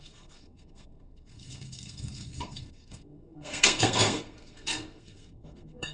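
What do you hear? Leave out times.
Cut bitter gourd pieces rustling softly as they are tossed by hand in a glass bowl.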